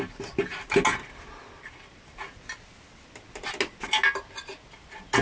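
Irregular light metallic clicks and knocks as a thrust washer and a billet aluminium suspension arm are worked into place by hand on a steel subframe, grouped about half a second in, around three and a half seconds in and once near the end.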